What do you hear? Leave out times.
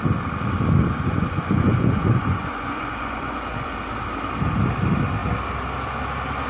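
Diesel engines of a mining dump truck and a Hyundai crawler excavator running together, a steady engine hum that grows gradually louder as the truck drives closer.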